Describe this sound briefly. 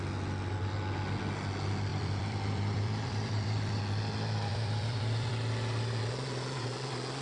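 Hot stock pulling tractor's turbocharged diesel engine running hard under load during a pull.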